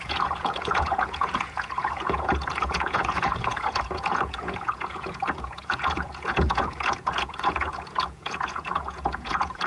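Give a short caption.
Water splashing and rushing against the hull of a small sailboat under way, in many small irregular splashes, over a low rumble of wind on the microphone.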